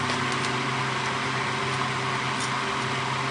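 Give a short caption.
A fan or small appliance motor running with a steady hum and hiss.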